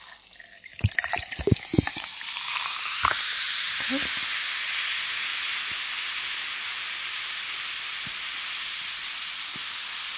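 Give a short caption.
Coca-Cola poured from a can over ice into a glass mug. A cluster of clicks and splashes comes as the pour starts.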